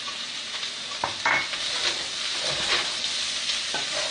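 Metal spoon stirring and scraping potatoes and cauliflower in a stainless steel pan, over a steady light sizzle from the cooking vegetables. There are several short scrapes, the loudest about one and a half seconds in.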